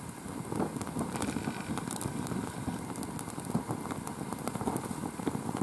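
Small wood campfire crackling faintly, with irregular sharp pops and snaps.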